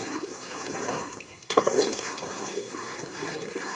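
Metal spoon stirring sugar into ghee in a steel cooking pot: a steady gritty scraping and swishing that stops briefly about one and a half seconds in, then starts again sharply.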